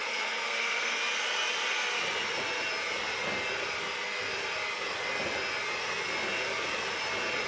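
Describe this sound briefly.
Electric hand mixer running steadily, its beaters whipping a thick sugar-and-egg filling toward stiff peaks in a glass bowl. The motor whine wavers slightly in pitch.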